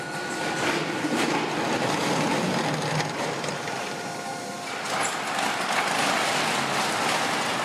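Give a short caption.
Low-RPM rotary industrial wood grinder shredding lumber: a continuous, rough grinding crunch as the cutter rotor chews the wood into chips.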